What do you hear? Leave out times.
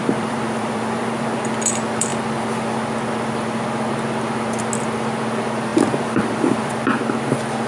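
Scattered light clicks and taps as small metal carburetor parts and the aluminium carburetor body are handled and set down on a shop towel.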